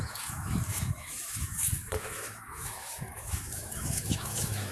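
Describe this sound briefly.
Repeated low thumps from someone bouncing on a backyard trampoline.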